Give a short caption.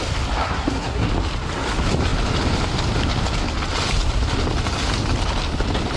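Wind buffeting the microphone of a mountain bike riding down a dirt trail, over the rumble of the tyres on dirt strewn with leaves and sticks, with occasional sharp knocks from bumps.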